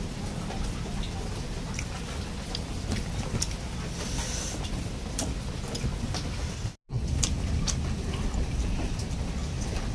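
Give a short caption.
A person eating rice and eel balado by hand from a banana leaf: chewing, with short sharp mouth clicks and smacks scattered throughout, over a steady background hiss.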